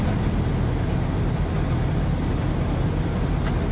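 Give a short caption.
Rally car engine idling, heard inside the cabin: a steady low rumble.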